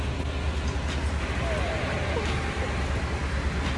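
Steady low rumble of outdoor background noise, with faint voices.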